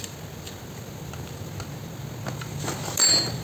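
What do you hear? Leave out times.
Scattered metallic clicks and taps of a hex key working screws on a chainsaw's metal housing.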